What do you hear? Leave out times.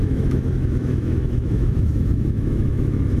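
Brand-new X-PRO 125cc sportbike engine running steadily under the rider as the bike slows along the street, the engine still in its break-in period.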